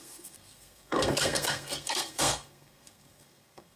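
Laser-cut wooden box parts being handled and knocked together on a workbench: a quick run of clacks and clatters starting about a second in, ending with a louder knock.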